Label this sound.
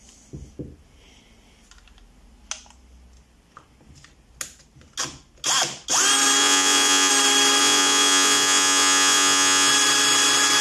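cordless drill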